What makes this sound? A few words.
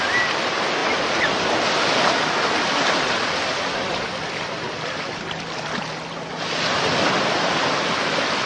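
surf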